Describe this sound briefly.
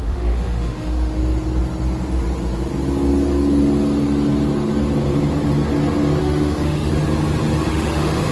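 Class 170 Turbostar diesel multiple unit's underfloor diesel engines running steadily at the platform.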